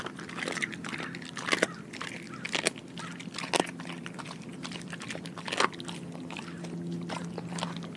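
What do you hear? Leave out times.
A Doberman chewing and crunching through a whole raw Cornish hen, bones cracking in irregular sharp bites.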